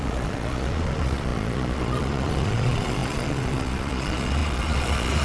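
Steady low rumble of city outdoor ambience, with a fainter even hiss above it.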